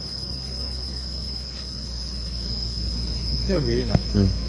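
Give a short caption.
A steady, high-pitched insect chorus.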